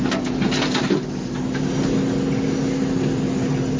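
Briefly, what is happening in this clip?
JCB backhoe loader's diesel engine running steadily, heard from inside the cab, its note changing at times as the loader arm is worked. Occasional short knocks as stones are handled with the bucket.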